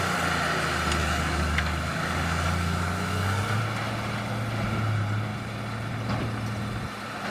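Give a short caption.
Large diesel engine of a heavy earthmoving machine working steadily.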